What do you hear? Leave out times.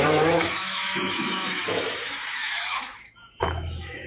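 Homemade drill driven by a 1000 kV brushless motor, revved in two short bursts while drilling into wood, its whine swooping down in pitch and levelling off each time.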